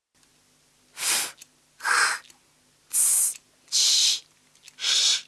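A girl's voice whispering five short hissing and hushing consonant sounds, one after another about a second apart, which fit the voiceless letter sounds Ф, Х, Ц, Ч, Ш being said under the breath. A faint steady hum lies underneath.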